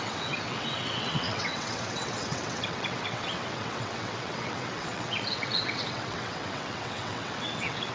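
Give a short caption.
Small birds chirping and trilling in short scattered phrases over a steady outdoor hiss.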